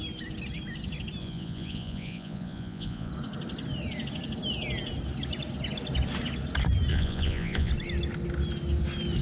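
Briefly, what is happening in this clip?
Birds chirping in many quick falling notes over a steady high-pitched drone.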